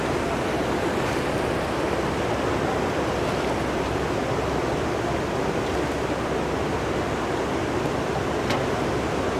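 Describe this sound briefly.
Steady rushing of floodwater, an even noise that neither rises nor falls.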